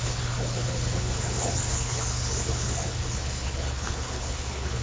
Som gravado ao lado da tela do belo galinheiro de meus avós, na faz. Chiqueirão. É possível escutar algum ruído de automóvel no fundo.
Minas Gerais, Região Sudeste, Brasil